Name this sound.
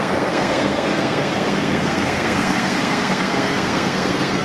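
train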